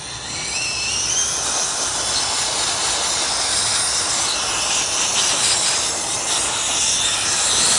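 Compressed-air blow gun hissing steadily as it blows freshly cleaned Dellorto carburetor parts dry, starting with a sudden burst and carrying a faint wavering whistle about half a second in.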